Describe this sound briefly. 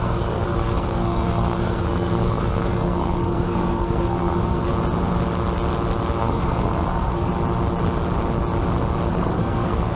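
Gyrocopter's engine and propeller running hard through the takeoff roll.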